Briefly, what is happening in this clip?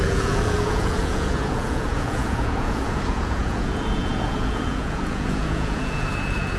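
Busy city-street traffic at a large intersection: a steady rumble of cars and buses driving through.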